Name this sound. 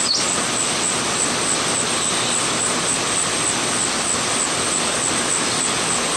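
insect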